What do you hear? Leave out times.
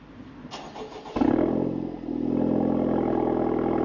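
Honda Civic Type R FK8's 2.0-litre turbocharged four-cylinder, breathing through a Milltek non-resonated race cat-back exhaust.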